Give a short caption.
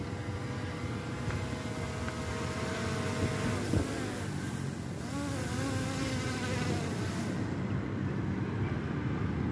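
An SJRC F22S quadcopter drone's propellers buzz as it comes down and lands, the pitch wavering up and down.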